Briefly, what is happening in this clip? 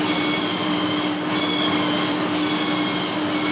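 Large lathe facing a metal flange.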